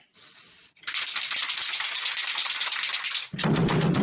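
An aerosol spray-paint can gives a short high hiss, then is shaken hard for about two and a half seconds, its mixing ball rattling rapidly. A man's voice comes in near the end.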